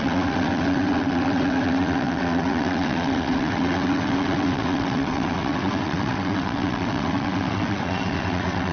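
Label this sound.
combine harvester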